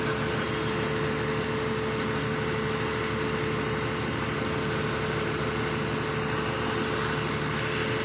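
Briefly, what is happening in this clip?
A MAN fire engine's diesel engine idling steadily.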